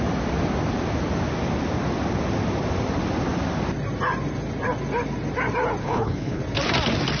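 Steady rush of wind and rain, then dogs yelping and barking in several short, high calls. Near the end a louder, clattering rush of noise starts.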